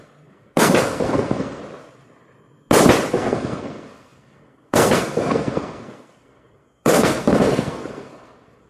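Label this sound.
firework cake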